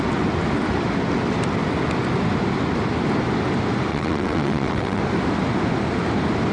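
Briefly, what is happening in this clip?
Steady rushing roar of the upper Niagara River rapids, with wind buffeting the microphone and making the low rumble come and go.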